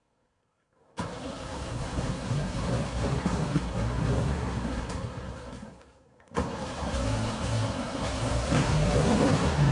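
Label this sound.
car engine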